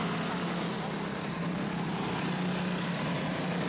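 Several quarter midget race cars' small single-cylinder engines buzzing steadily as they lap the dirt oval.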